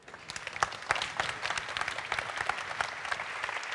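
Audience applauding, many hands clapping at once, building up over the first half second and then holding steady.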